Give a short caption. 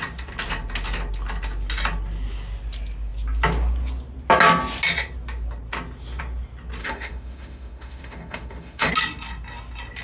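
A small ratchet clicking in a quick run as a cap screw is backed out of a steel steering column.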